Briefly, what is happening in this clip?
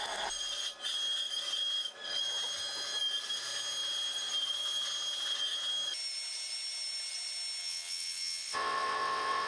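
Steady high-pitched machine whine with hiss, shifting abruptly to a different pitch several times.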